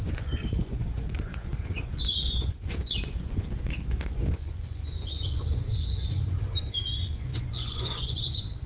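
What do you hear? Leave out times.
Small birds chirping.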